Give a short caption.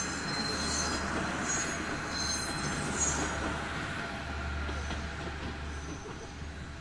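Diesel railcar passing over a level crossing.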